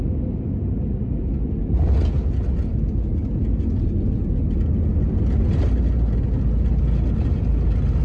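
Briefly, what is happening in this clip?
Airbus A320neo landing, heard from inside the cabin.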